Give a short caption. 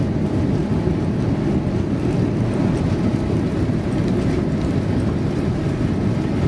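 Jet airliner's engines at takeoff power, heard from inside the cabin during the takeoff roll.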